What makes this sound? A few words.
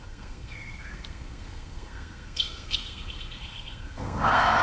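woman breathing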